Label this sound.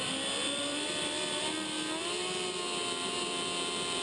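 race car engine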